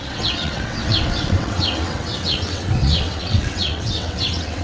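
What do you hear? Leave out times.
A bird chirping over and over.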